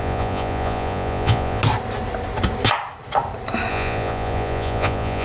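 Chef's knife cutting peeled raw sweet potato into wedges on a wooden cutting board. The blade knocks on the board about half a dozen times, with the strokes bunched in the middle.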